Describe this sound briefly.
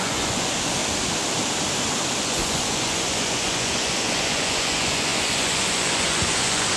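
Waterfall and its rocky stream rushing steadily, a constant hiss of falling water.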